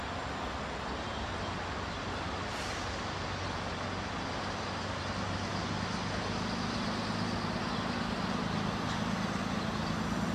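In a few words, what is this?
traffic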